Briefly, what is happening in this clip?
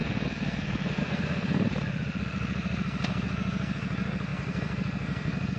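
A 2023 Harley-Davidson Nightster Special's 975 cc V-twin idles through an S&S Grand National slip-on muffler.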